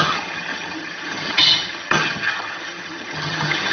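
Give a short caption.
Sausage and frankfurters with peppers frying with a steady sizzle in an enamel pot, while a spoon stirs them and knocks sharply against the pot several times.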